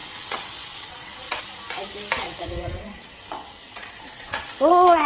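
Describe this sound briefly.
Chopped vegetables tipped into hot oil in a steel pot, sizzling loudly at once and slowly dying down. A steel spoon clicks and scrapes against the plate and the pot.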